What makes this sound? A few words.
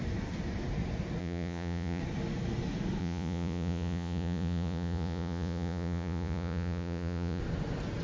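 vehicle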